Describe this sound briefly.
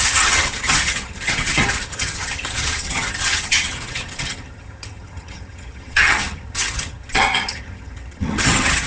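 A plastic bag of fresh coriander crinkling and rustling as it is handled, with clinks of a steel pot and kitchen utensils.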